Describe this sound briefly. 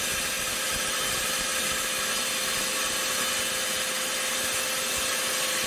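Hilti DD 150-U diamond core drill running steadily, its water-fed diamond core bit grinding into a concrete wall: a continuous motor whine over grinding noise, at an even level throughout.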